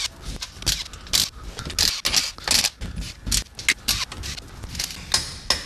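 Metal hand tools clinking, knocking and scraping against a truck's rear axle: irregular sharp taps, a few a second.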